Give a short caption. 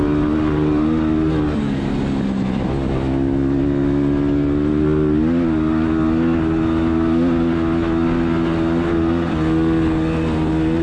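ATV engine running under way, its pitch rising and dipping again and again as the throttle opens and eases off.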